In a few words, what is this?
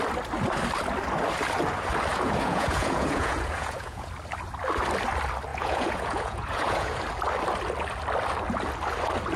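waves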